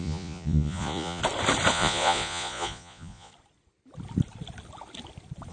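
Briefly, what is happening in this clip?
A hooked fish splashing and thrashing in shallow water at the bank as it is drawn in.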